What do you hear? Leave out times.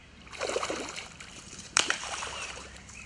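Hooked trout splashing at the surface as it is played on a fly line.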